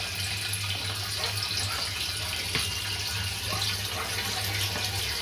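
Water pouring into a tank from the pump's inlet, a steady splashing rush with drops striking the surface, as the tank fills. A steady low hum runs underneath.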